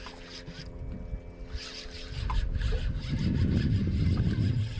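Spinning reel being cranked in a quick run of rasping ticks as a big fish is fought on a bent rod. A louder low rumble swells from about two and a half seconds in.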